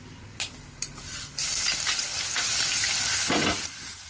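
Hot oil in a clay pot, with a steel spoon clicking against the pot a few times. About one and a half seconds in, a loud sizzle starts as a new ingredient hits the oil and carries on while it is stirred, with a short scrape of the spoon near the end.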